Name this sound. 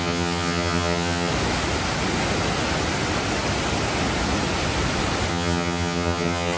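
river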